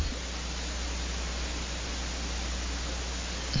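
Steady hiss with a constant low hum underneath, the recording's background noise, with no distinct event; a short low knock near the end.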